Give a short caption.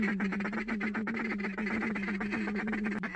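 Hunters' duck calls blown in a rapid, continuous chatter of short quacking notes.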